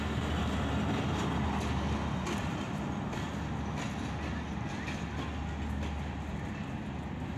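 Diesel-hauled passenger express coaches rolling past and pulling away, wheels rumbling and clicking over the rail joints, with a steady low hum underneath. Two sharp clicks come about one and a half seconds in, then the rumble slowly fades as the train draws away.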